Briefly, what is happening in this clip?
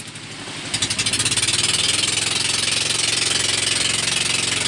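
Outrigger boat's engine running steadily under way.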